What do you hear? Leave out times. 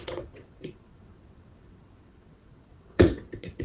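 Irregular sharp metallic clicks and ticks of a pick lifting the levers inside a Morgan 5-lever sash mortice lock.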